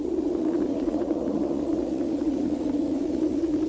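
A loud, steady low drone with a faint hiss above it, unchanging in pitch.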